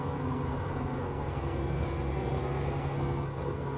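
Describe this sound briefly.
Transbus Trident double-decker bus's diesel engine heard from inside the passenger saloon, pulling hard on the move, its note rising and dropping as it goes through the gears.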